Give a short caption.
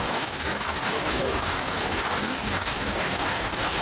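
Steady rain: an even hiss with many scattered sharp drop ticks, unchanging in level.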